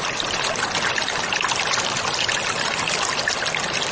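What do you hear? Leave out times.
A steady, even rushing noise with small crackles throughout, like pouring or running water.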